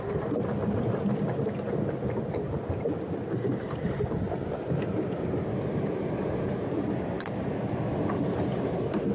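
Steady low rumble and wash of a small wooden boat on the water, with a few light clicks.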